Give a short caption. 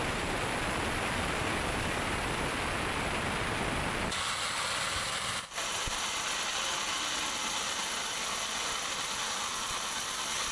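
Band sawmill blade cutting through a teak log.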